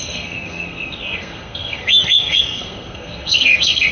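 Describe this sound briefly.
Nightingale singing.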